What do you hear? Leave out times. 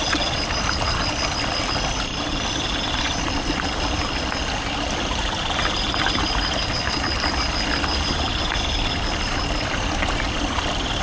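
Night ambience by a small woodland stream: water running steadily.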